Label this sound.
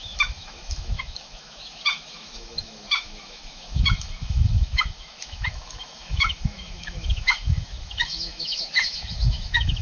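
bird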